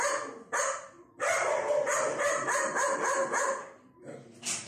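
A dog barking: a couple of barks, a short pause, then a fast run of about nine barks in quick succession, with a few weaker ones near the end.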